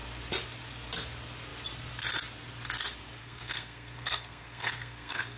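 Hand-turned spice grinder being twisted: a couple of single clicking turns, then from about halfway a steady run of short ratcheting grinds, about two a second.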